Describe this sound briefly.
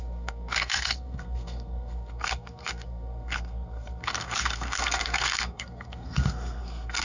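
Plastic 3x3 speed cube being turned by hand: irregular clicks and clacks as the layers snap round, with a few quick runs of turns in a row.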